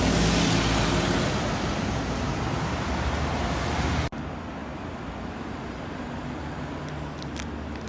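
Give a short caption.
A double-decker bus passing close by.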